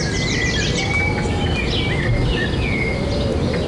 Soundscapes > Nature
common birds in britany spring countryside 2
Birds from june 2023, in the afternoon just after a rain. Robin (rouge gorge), blackcap (fauvette a tete noire), blackbird (merle), wren (troglodyte mignon) commun chiffchaff (pouillot véloce), wood pigeon (pigeon ramier), chaffinch (pinson), moineau (sparrow)...according to Merlin Bird Id.
bird, birds, birdsong, Britany, countryside, field-recording, France, nature, plane, robin, spring